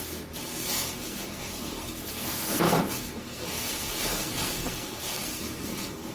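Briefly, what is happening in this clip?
Plastic wrapping rustling and crinkling as it is pulled off a new electric unicycle.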